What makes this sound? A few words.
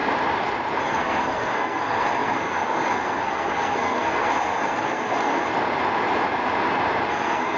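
train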